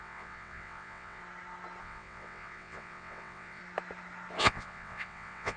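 A steady low electrical hum with a faint hiss under it, broken by a few sharp clicks and knocks, the loudest about four and a half seconds in.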